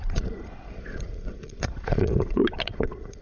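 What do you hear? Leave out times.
Underwater sound picked up by a camera in the water.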